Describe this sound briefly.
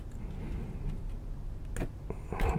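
Small clicks and snaps from an action figure's shield and sword-bit parts being pulled out and handled: about half a dozen sharp, irregularly spaced clicks with light rustling between them.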